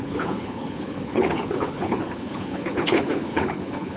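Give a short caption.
Tracked excavator's engine running steadily while its bucket pushes and packs soil back into a trench.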